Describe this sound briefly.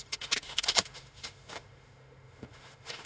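Scattered clicks, knocks and light clatter from an under-sink organizer being taken apart by hand, its rod pulled off and the frame fitted into the cabinet, over a low steady hum.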